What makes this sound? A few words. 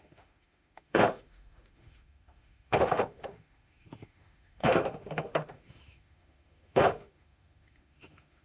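knocking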